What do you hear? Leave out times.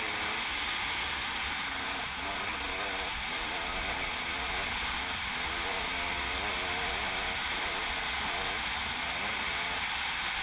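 Enduro dirt bike engine pulling hard and shifting gears, its pitch climbing and dropping again several times, with wind rumbling on the microphone.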